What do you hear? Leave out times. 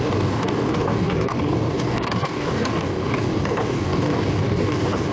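Car driving through heavy hurricane rain: a steady rush of wind, rain and wet-road noise, with scattered sharp ticks.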